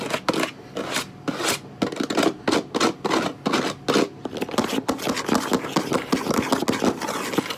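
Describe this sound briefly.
Long fingernails tapping and scratching fast and hard on a windowsill right at the microphone.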